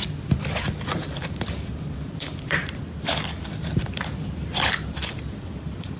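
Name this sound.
slime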